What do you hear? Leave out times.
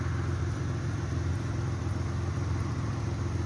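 Nissan RB20E straight-six engine idling steadily, a deep, even hum with no revving.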